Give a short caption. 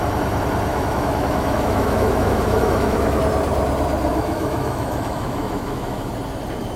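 Indesit WIL 85 front-loading washing machine on a fast spin with an unbalanced load of two wet towels: a loud, dense rattling and thumping of the drum and cabinet, running hard throughout.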